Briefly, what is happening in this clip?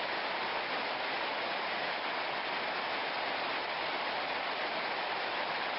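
Heavy rain pouring down: a loud, dense, even hiss that holds steady without a break.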